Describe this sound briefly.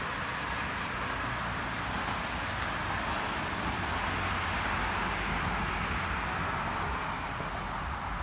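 Outdoor ambience of steady distant road traffic that slowly swells.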